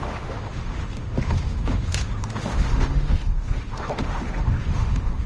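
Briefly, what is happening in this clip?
Water splashing and lapping around a Field & Stream Eagle Talon 12 kayak, with scattered small knocks and a low rumble of wind on the microphone.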